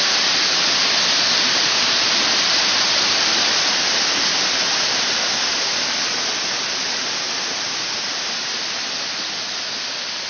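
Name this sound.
ambient noise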